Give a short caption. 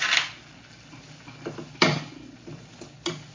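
A spoon stirring and scraping goat liver curry in a kadai on the stove.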